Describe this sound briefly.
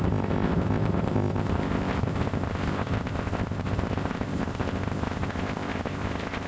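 Blade 350 QX quadcopter's motors and propellers, heard from the GoPro mounted on it in flight: a steady, unbroken hum with a rush of prop wash over the microphone.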